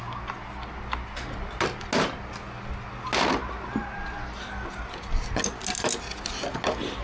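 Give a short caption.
Woodworking clamps being released and handled on a wooden bench: a quick-release bar clamp and an F-clamp giving a scattered series of sharp clicks and knocks over a faint low hum.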